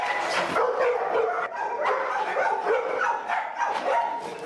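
A bulldog-type dog vocalizes loudly and almost without pause, in a string of short pitched calls with brief dips between them. The sound cuts off suddenly at the end.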